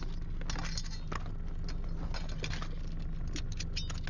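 Irregular clinks and rattles of metal tongs reaching into a barnacle-crusted stone crab trap to grab the crabs, over a steady low rumble.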